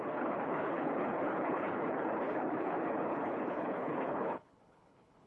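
Loud, steady rushing noise of the express train running, rising in just after the start and cutting off abruptly near the end.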